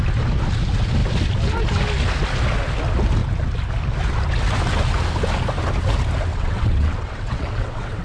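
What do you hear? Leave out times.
Wind rumbling on a GoPro camera's microphone aboard a moving boat, with the boat's running noise and water hiss underneath.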